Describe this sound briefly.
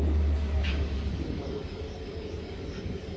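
A diesel locomotive's engine under throttle.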